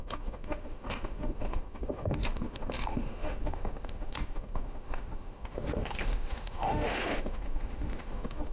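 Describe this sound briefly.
Close-miked biting and wet chewing of a soft cream-filled crepe pancake, a steady run of small mouth clicks and smacks.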